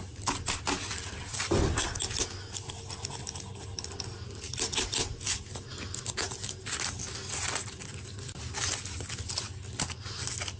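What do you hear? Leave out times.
Fingers handling and tapping hard plastic toy lollipop balls, giving sharp plastic clicks in clusters of two to four.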